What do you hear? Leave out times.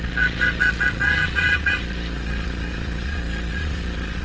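A motorbike engine running along at low speed, with vehicle horns tooting in quick series of short beeps several times over the engine.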